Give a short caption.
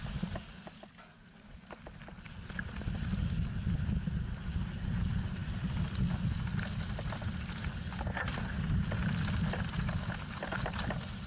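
Wind buffeting an action camera's microphone on a Canyon Strive mountain bike descending a rocky gravel trail, with the tyres crunching and the bike rattling over stones.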